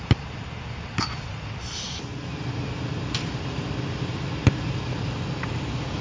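A soccer ball kicked twice, each a sharp thud, about four seconds apart, over a steady low background rumble.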